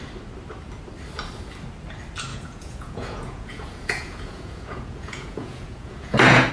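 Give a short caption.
Fork and knife clicking and scraping on a plate of food, with scattered faint taps.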